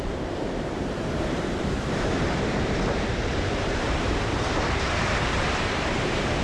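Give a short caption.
Ocean surf breaking and washing onto the shore.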